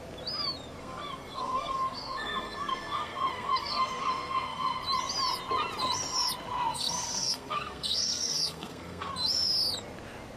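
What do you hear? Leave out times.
Juvenile herring gull begging for food.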